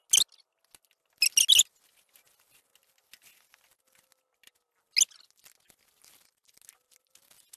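A few short dry crunches and rustles of grass and weeds, loudest near the start and about a second in, as a walking tractor with rotary tiller is dragged over rough ground by hand and trampled around. There is no engine running.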